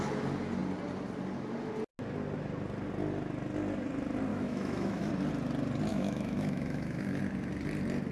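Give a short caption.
Stock car racing engines running in the pit lane, several at once. Their pitch keeps rising and falling as cars rev and drive past.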